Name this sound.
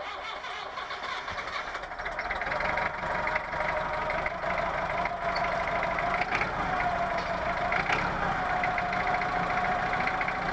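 diesel engine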